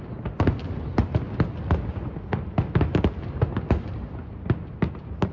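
Fireworks display: aerial shells bursting in a rapid, irregular series of sharp bangs, several a second, over a continuous low rumble.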